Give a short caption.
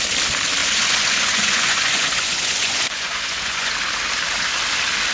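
Water from a garden hose spraying and splashing onto a large piece of beef offal as it is scrubbed by hand: a steady, loud hiss of splashing water.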